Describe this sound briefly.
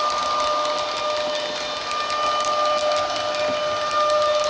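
Model Railjet train with DCC sound decoders running by, played through the onboard speakers.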